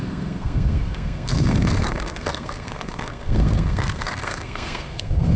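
Plastic biscuit packet crinkling and rustling as it is handled and opened, with three short louder rustles about one, three and five seconds in.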